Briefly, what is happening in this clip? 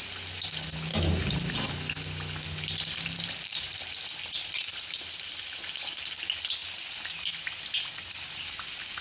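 Battered fish pieces deep-frying in hot oil: a steady sizzle full of fine crackles.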